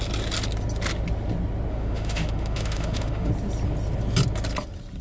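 Steady low rumble of a car idling, heard inside the cabin, with light metallic jingling and clinking over it. The rumble cuts off about five seconds in.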